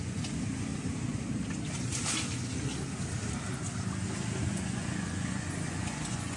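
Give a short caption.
Splashing of feet and hands wading through shallow muddy water.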